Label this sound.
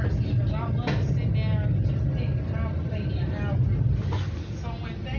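train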